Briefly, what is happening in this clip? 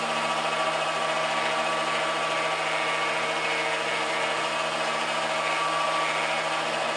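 The motor drive of an MDF rose engine lathe running steadily through a full cutting circuit of a guilloche basket weave pattern. It makes a constant machine whine made of several steady tones.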